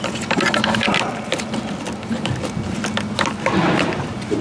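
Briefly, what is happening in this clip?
Irregular clicks, taps and scrapes of metal hose fittings being handled at an outdoor standpipe faucet.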